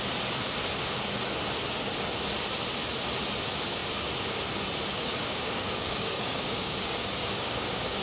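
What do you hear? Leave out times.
Airbus A380 jet engines running at taxi power: a steady rushing jet noise that holds one level throughout.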